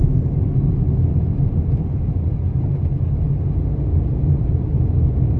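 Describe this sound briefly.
A car driving through city streets: a steady low rumble of engine and road noise.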